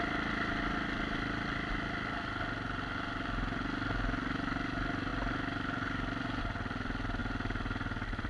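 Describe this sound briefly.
Enduro motorcycle engine running steadily while riding, heard from the rider's helmet.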